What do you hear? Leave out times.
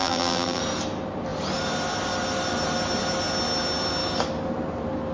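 Würth cordless drill driving a tap to cut threads into drilled holes in a metal bar.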